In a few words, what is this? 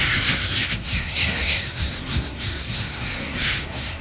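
hand scratching fur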